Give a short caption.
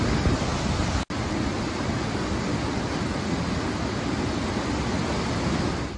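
Steady roar of rushing water from Sandstone Falls, a waterfall almost a quarter of a mile wide on the New River.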